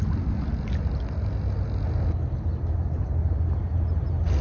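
Steady low rumble of outdoor background noise with no distinct event in it. Its character changes abruptly about two seconds in and again near the end, where separate shots are cut together.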